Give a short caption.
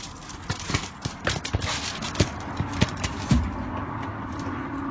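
Cocker spaniel's claws clicking and scrabbling on concrete paving slabs as it chases and paws a child's football, with irregular knocks of the ball against the slabs.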